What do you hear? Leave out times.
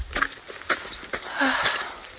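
Footsteps of a hiker walking on a dirt trail strewn with small rocks, in a steady series of crunching steps.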